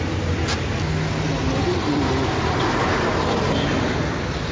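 Road traffic: a steady low engine hum from vehicles, with one swelling past about three seconds in.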